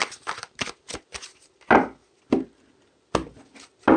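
Tarot deck being shuffled by hand: an irregular run of short card clicks and flicks, with a few louder slaps about two seconds in and again shortly after.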